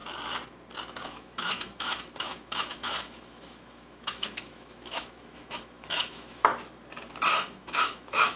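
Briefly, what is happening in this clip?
Sandpaper rubbed by hand over a small wooden dollhouse part in short back-and-forth strokes.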